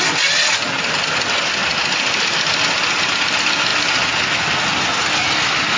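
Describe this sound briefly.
Gas welding torch burning with a steady, even rushing noise.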